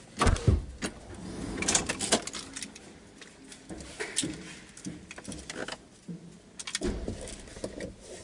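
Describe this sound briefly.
Handling noise inside a parked car's cabin: irregular clicks, knocks and rustles as things are moved about.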